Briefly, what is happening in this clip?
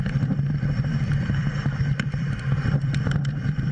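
Mountain bike rolling fast down a dirt singletrack: a steady low rumble of tyres, wind and the bike, broken by frequent short clicks and knocks from the trail.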